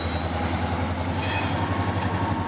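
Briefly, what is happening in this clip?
EMD GP9 diesel locomotive's two-stroke 16-567 engine running steadily as the locomotive moves a cut of hopper cars.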